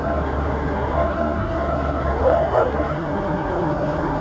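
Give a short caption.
Backhoe loader's diesel engine running steadily, with faint voices underneath.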